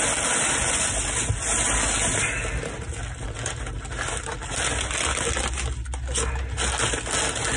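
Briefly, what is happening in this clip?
Plastic takeout bag and paper sandwich wrapper crinkling and tearing as they are handled and unwrapped.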